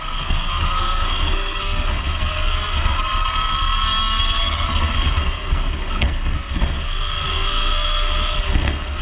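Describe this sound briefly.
Rotax Max Junior 125cc two-stroke kart engine heard from onboard. It revs high along the straights, falls away as the kart slows for corners.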